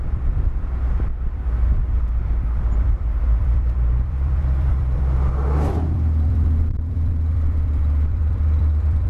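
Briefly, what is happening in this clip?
Car engine and road noise heard from inside the cabin while driving, a loud low drone that steps up or down in pitch a few times along the way.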